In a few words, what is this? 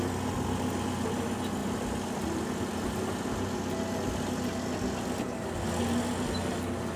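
engine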